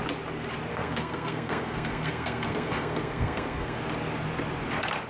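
Light metallic clicks and clinks as a Yamaha R1's exhaust muffler is worked loose and pulled off its mount, with a short scraping rasp near the end. A steady low hum runs underneath.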